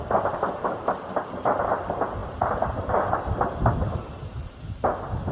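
Distant gunfire from violent clashes: a dense, irregular crackle of shots over a low rumble, thinning briefly about four seconds in.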